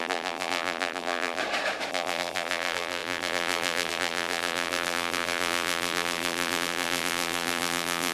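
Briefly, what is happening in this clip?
Steam-hauled train of hopper cars coming out of a tunnel and passing close by with a loud, continuous rush of noise.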